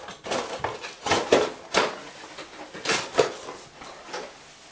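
Toggler drywall anchors and 1/4-20 bolts being handled and put away: an irregular series of short clicks and knocks.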